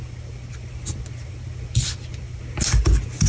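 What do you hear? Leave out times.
Cardstock die-cut pieces being handled and pressed together on a cutting mat.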